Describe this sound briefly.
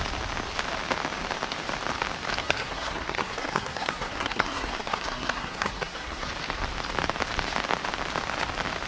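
Steady rain falling on leaves and a wet brick path, with many scattered drops ticking.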